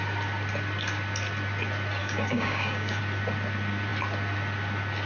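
Small wet squishes and clicks of fingers picking meat off duck bones and chewing, with one louder click about two and a half seconds in, over a steady low hum.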